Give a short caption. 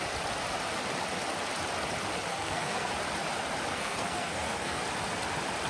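Steady rush of flowing water.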